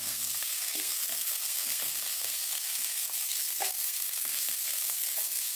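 Dried fish sizzling steadily in hot oil in a pan, with small clacks of tongs turning the fish and one sharper knock about three and a half seconds in.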